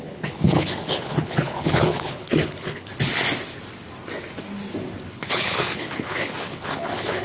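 A puppy digging and scrabbling in loose sand and nosing a woven plastic sack: irregular scuffs and thumps, with two brief rustles, one a little past two and a half seconds in and one a little past five and a half.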